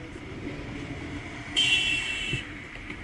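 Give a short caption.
Wind and road noise from riding a bicycle.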